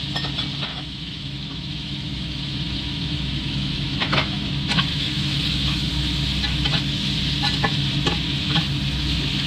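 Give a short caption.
Chicken, potatoes and capsicum sizzling in a nonstick wok while a spatula stirs them, with frequent sharp clicks and scrapes of the spatula on the pan.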